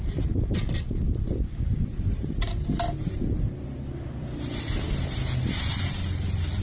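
Plastic bag rustling and crinkling as handfuls of fresh-cut greens are pulled out and handled, with a few light knocks from a plastic crate. The loudest crinkling comes about half a second in and again about four and a half to five and a half seconds in.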